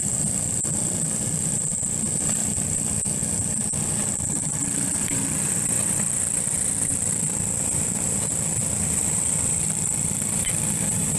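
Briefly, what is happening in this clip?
Small homemade vertical-boiler steam engines running together, giving off a steady high-pitched hiss of steam.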